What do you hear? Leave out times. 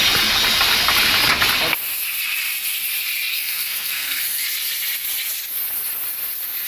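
Paint spray gun hissing steadily, with a faint low hum underneath.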